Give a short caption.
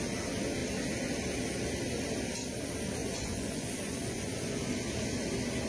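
Steady, loud rush of aircraft jet engine noise, even and unbroken.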